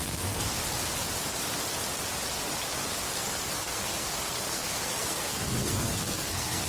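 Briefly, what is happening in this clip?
Steady rain falling, an even hiss, with three short low rumbles.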